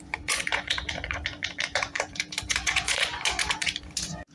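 Foil spice sachet crinkling and crackling as it is squeezed and shaken to tip chaat masala powder into a pot of liquid: a quick, irregular run of crackles that stops short near the end.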